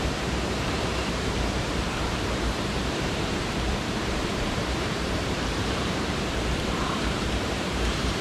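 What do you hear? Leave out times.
Small high-mountain stream running steadily, a constant even rush of water.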